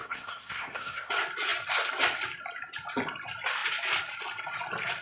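Thick tomato-based goat caldereta simmering in a pot, bubbling and popping irregularly with a soft hiss.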